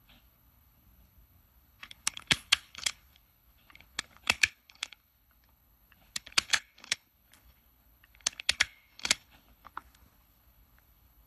Sound effects > Human sounds and actions
Multiple staplers getting the job done.
office, supplies